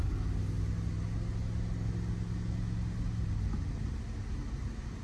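Car engine and road noise heard from inside the cabin while driving, a steady low rumble with an even hum whose note changes about halfway through.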